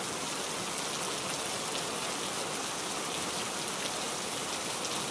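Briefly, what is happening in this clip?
Steady rain, an even hiss that does not change.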